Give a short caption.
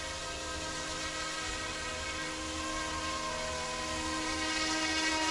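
UXIANG F09-S scale UH-60 Black Hawk RC helicopter hovering, its electric motor and rotor blades giving a steady high whine.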